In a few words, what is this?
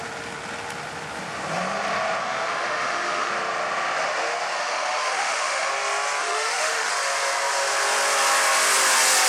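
race car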